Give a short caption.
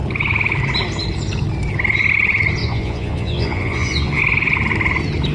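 A chorus of frogs calling.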